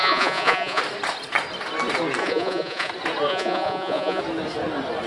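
Several voices shouting and cheering over a goal, loud at first and dying down into scattered chatter.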